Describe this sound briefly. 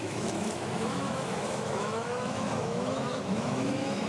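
A pack of speedway saloon race cars racing, their engines revving up and down in many overlapping rising and falling notes.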